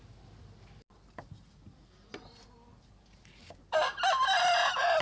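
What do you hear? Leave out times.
A rooster crowing.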